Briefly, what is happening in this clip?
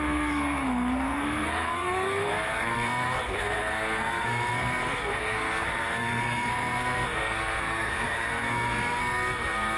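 Racing motorcycle engine under hard acceleration.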